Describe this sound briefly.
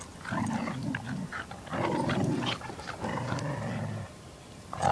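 A yellow Labrador retriever puppy and a black dog growling as they play-wrestle: a string of short, rough growls with gaps between them.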